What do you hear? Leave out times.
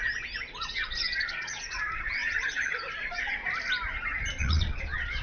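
White-rumped shama (murai batu) singing a long, fast run of varied whistles and chatter, with other caged songbirds singing over it at the same time.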